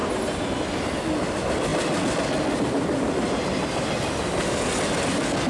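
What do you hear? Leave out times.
Freight train cars rolling past at close range: a steady rumble and clatter of steel wheels on the rails.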